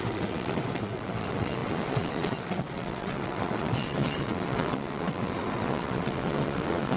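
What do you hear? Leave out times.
Northern Ireland Railways diesel multiple units passing close, engines and wheels running steadily over the track.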